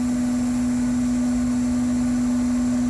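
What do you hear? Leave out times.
45 kW electric industrial vacuum unit running steadily.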